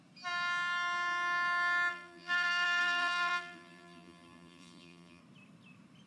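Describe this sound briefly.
Indian Railways locomotive horn sounded by a train approaching from a distance: two short blasts.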